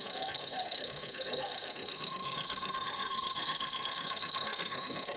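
Diesel common-rail injectors from a Hyundai i20 clicking in a rapid, even stream as the repaired engine control unit fires them on a bench tester, the sign that the unit is driving the injectors.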